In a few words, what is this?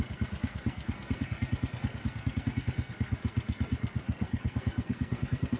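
lawn tractor engine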